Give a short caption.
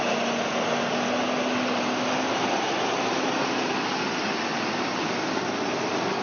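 2007 International 4300 box truck's diesel engine running as the truck drives up, loud with a steady low engine note.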